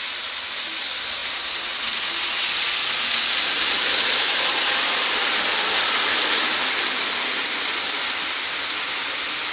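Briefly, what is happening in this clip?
Model trains running on a layout's metal track: a steady rushing hiss of wheels and motors.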